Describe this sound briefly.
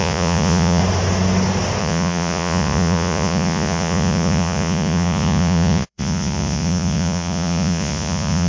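Kubota combine harvester running while cutting rice.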